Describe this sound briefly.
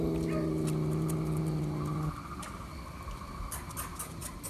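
A cat's low, drawn-out growl.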